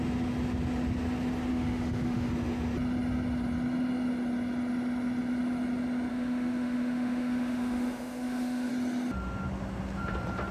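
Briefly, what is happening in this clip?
Caterpillar backhoe loader at work, with a steady low drone under noise.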